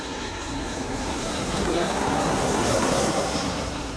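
Aircraft passing overhead: a rushing engine noise that swells to its loudest about three seconds in and then begins to fade.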